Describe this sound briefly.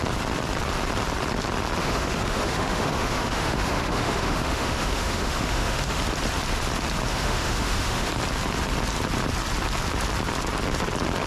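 Heavy rain falling steadily on wet pavement.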